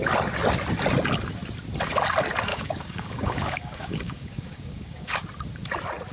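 Water splashing and sloshing as a child wades through shallow muddy water and moves a mesh fish trap in it: irregular splashes, loudest about two and a half seconds in, tapering off near the end.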